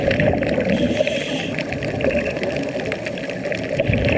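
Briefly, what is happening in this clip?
Continuous underwater gurgling and bubbling of air rising from the divers' air-fed diving helmets, muffled as picked up by a submerged camera.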